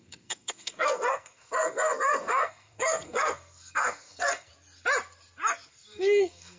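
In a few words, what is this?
dog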